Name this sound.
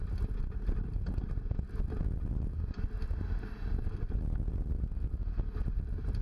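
pickup truck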